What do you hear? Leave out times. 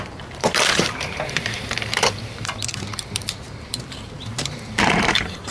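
Press-fit plastic base of a compact fluorescent bulb being pried and cracked open, with a few sharp clicks and snaps.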